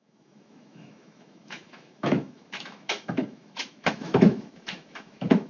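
A door knocking and banging repeatedly, about a dozen irregular knocks over some four seconds, starting about one and a half seconds in.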